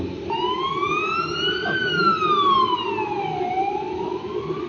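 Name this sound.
ambulance siren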